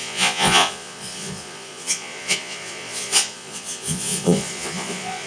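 Scattered sharp metallic clicks and light taps as pocket knives are handled and set down side by side: a small aluminium-scaled Victorinox Cadet and a Böker Plus F3 II titanium framelock folder.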